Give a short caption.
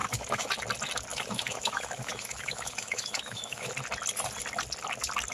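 Fish curry boiling in a pot, a steady bubbling with many small pops.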